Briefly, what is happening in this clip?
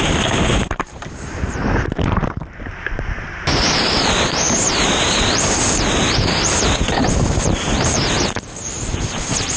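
Whitewater rapids rushing loudly around a kayak, heard close up from a camera on the paddler.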